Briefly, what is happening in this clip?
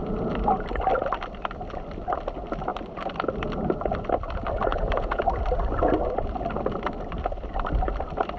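Sea water sloshing and gurgling, swelling and fading irregularly, with many sharp clicks and knocks.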